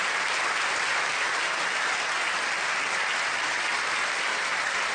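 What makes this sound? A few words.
audience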